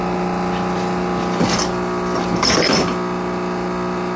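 Steady electric hum from the running Magnehelic leak tester, with a single click about one and a half seconds in and a brief clatter of hands handling the saxophone neck near the middle.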